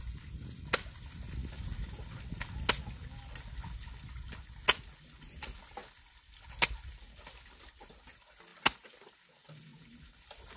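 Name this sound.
strikes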